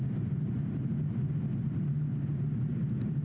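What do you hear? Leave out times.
Steady cabin noise of a Boeing 787-8 in flight, heard from inside the passenger cabin: an even, low rumble of its Rolls-Royce Trent 1000 turbofan engines and the airflow over the fuselage, without change.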